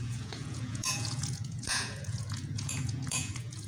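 Metal spoon stirring and mashing shredded chicken with mayonnaise in a glass bowl, with soft squishing and scraping. The spoon clinks sharply against the glass four times, loudest about one and two seconds in. A low steady hum runs underneath.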